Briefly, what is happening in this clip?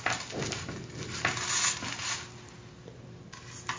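Knife and fork cutting through an oven-hardened bread roll on an aluminium pizza pan: the crust crackling and tearing, with scrapes of metal on the pan, in a few short bursts.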